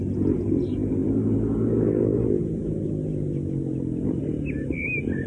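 A passing engine: a low, steady hum that swells about two seconds in and then fades. A bird chirps near the end.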